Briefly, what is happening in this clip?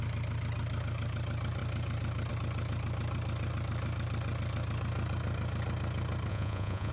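Volvo Penta MD22 four-cylinder marine diesel firing up at once and settling into a steady idle.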